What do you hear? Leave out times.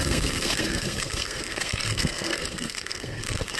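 Skis running through deep fresh powder on a downhill run, a rough rushing noise with wind buffeting the microphone and scattered irregular clicks and knocks.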